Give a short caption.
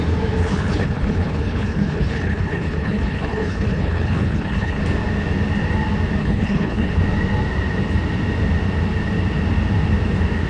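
Vancouver SkyTrain car running along an elevated guideway, with the steady whine of its linear induction motors over wheel and running noise.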